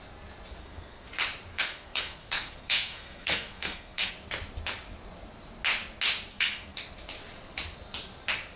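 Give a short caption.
Percussive hand massage on a forearm.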